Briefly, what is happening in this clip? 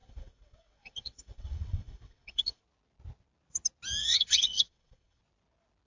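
European goldfinch singing in short, scattered twittering phrases.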